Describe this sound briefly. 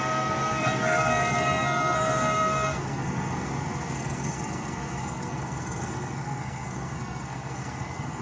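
Diesel engine of a track-laying machine running steadily.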